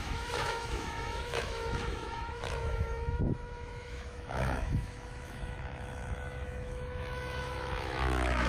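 SAB Goblin Black Thunder 700 electric RC helicopter in aerobatic flight: a steady high whine from the motor and drivetrain under the whooshing swish of the main rotor blades. About three and a half seconds in there is one sharp blade swish. The sound is loudest near the end, its pitch bending as the helicopter comes by overhead.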